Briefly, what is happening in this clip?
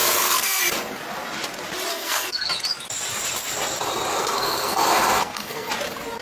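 Metalworking machinery running in a workshop.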